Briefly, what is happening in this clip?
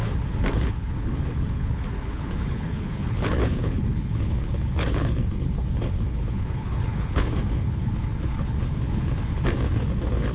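Wind buffeting the microphone of a camera on a Specialized Roubaix SL2 road bike being ridden along.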